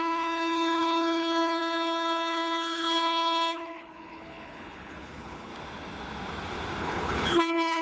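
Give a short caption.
Indian Railways express train approaching and passing at about 130 km/h.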